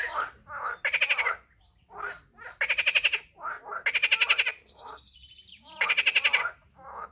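Frogs calling from a pond. Four loud croaks, each a quick series of pulses about half a second long, come roughly every second or two, with fainter, shorter calls from other frogs in between.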